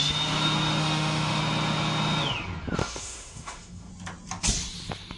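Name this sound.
hand dryer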